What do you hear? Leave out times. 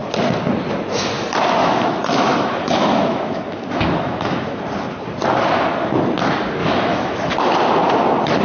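Padel rally.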